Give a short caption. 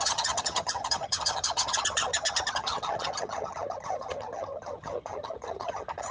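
American red squirrel chattering.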